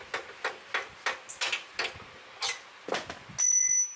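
Steel punch being tapped against the Honda CT70's swing arm pivot bolt to drive it out of the frame, sharp metallic taps about three a second that thin out later. Near the end comes a brief, high-pitched metallic squeal, the loudest sound.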